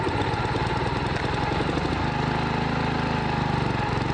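Honda HRX217 walk-behind lawn mower's engine running steadily.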